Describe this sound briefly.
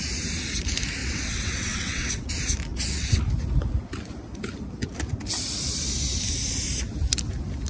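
Aerosol spray-paint can hissing as yellow paint is sprayed onto a wall, in long bursts broken by short pauses where the nozzle is let go, with a low rumble underneath.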